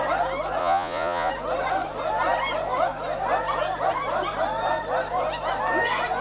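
Many Korowai men chanting and calling out together in short, overlapping rising-and-falling yelps: the massed war chant of a ceremonial war dance.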